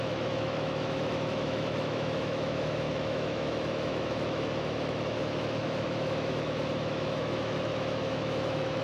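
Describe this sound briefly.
A small plane's engine running steadily, heard from inside the cabin as a loud even drone with a constant pitch.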